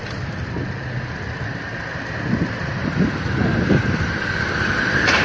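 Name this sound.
street ambience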